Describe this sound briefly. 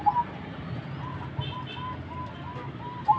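Zebra doves (perkutut) cooing. A fast run of short notes comes first.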